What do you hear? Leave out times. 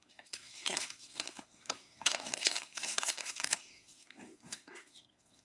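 Trading card foil packs being torn open and cards handled, with bursts of crinkling and tearing throughout.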